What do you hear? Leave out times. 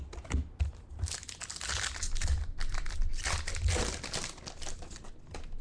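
Trading card pack wrappers from a box of 2013 Contenders football being torn open and crinkled, in two longer stretches, with short clicks and rustles of cards being handled in between.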